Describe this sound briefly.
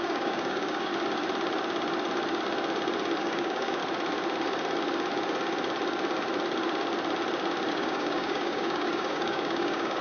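Steady mechanical whirring and light clatter of a film projector running, unchanged in pitch or level throughout, as heard when silent cine film is transferred by filming or recording the projection.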